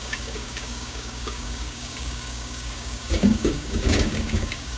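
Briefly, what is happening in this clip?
Rice and vegetables sizzling quietly in a frying pan, a steady fine crackle.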